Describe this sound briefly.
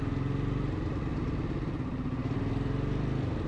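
ATV engine running while being ridden.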